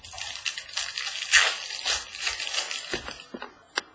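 Trading cards and their plastic holders being handled: a crackly rustle of plastic for about three seconds, then a few sharp clicks near the end.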